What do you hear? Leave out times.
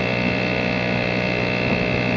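British Seagull two-stroke outboard motor running at a steady, unchanging speed.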